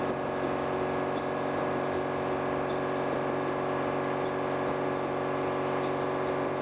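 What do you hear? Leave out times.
Tangye vertical steam engine running on compressed air after more than 35 years idle: a steady mechanical run with a regular light ticking, starting abruptly at the outset.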